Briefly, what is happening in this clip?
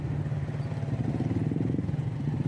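Slow, congested road traffic: motorcycle and car engines running at low speed close by.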